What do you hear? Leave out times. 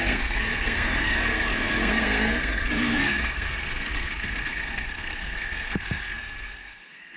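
Enduro dirt bike engine working hard up a steep climb, revving up and falling back again and again as the throttle is worked.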